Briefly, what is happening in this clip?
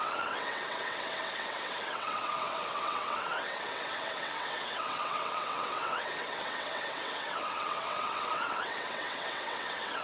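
Shark Rotator upright vacuum running on shag carpet.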